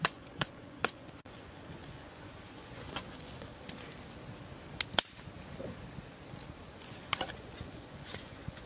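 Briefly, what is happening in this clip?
Dry sticks being snapped and handled by hand.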